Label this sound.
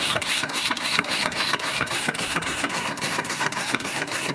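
steam engine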